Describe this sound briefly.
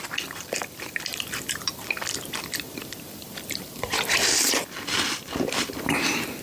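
Close-up eating sounds: chewing milk-soaked chocolate cookie sticks, with many small wet mouth clicks and crunches.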